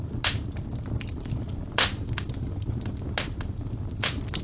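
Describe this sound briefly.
Fireplace fire crackling: sharp, irregular pops and snaps over a low, steady rumble of the flames.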